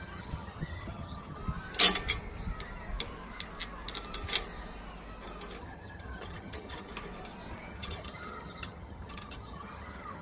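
Small metal clinks and clicks of hardware and steel tubing being handled and fitted together by hand while bolting the handle onto a steel-mesh drum compost spreader. They come irregularly, the loudest clink about two seconds in and a quick cluster a couple of seconds later.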